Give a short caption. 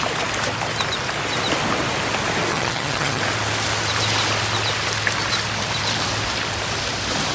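A resting seabird flock of gulls, terns and black skimmers calling: quick series of short high notes and a few wavering calls, over a steady wash of surf and wind.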